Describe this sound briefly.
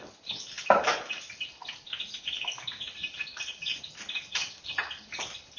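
Food being handled at a kitchen counter: scattered small clicks, taps and rustles from hands and utensils at a bowl.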